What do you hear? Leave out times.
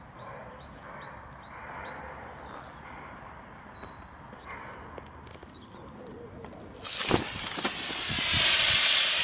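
Lithium-polymer (LiPo) battery pack venting gas in thermal runaway.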